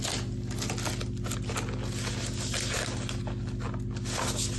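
Rustling and crinkling of items being handled, with scattered light clicks and taps as a glittery clutch purse is turned over and opened.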